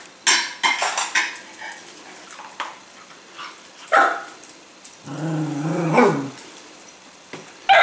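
Cavalier King Charles Spaniel barking and growling at his stainless steel food bowls, a short bark about halfway, a longer low growling call after it and a loud bark near the end, the dog's fussing at dinner time to have his food poured out. A clatter of the metal bowls sounds about half a second in.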